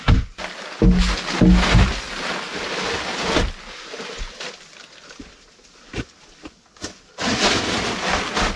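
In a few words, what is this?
log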